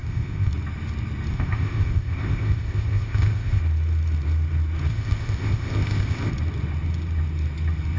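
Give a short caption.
Low, steady rumble of an off-road vehicle driving slowly over a rutted, muddy dirt trail, heard from on board.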